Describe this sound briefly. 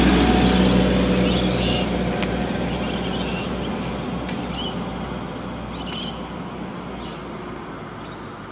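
A motor vehicle passes close by and its engine and tyre noise fade slowly into the distance. Small birds chirp over the fading sound.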